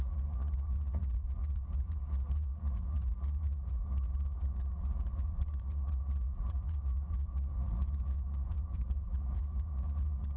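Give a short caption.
Sea-Doo personal watercraft engine idling with a steady hum, under a heavy low rumble of wind buffeting the microphone.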